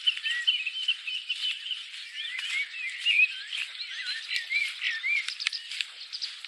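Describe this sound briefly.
A faint chorus of songbirds: many short chirps and whistled phrases overlapping without a break.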